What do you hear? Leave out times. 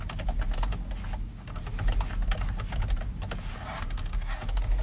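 Typing on a computer keyboard: rapid, irregular key clicks.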